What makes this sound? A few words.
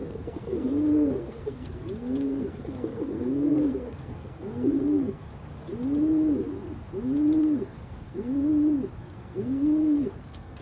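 pigeon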